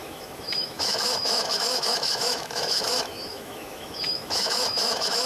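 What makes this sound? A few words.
insect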